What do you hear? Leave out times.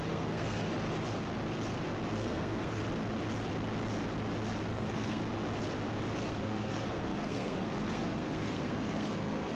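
The H.C. Ørsted diesel engine, a giant 1933 power-plant diesel, running steadily and very loudly.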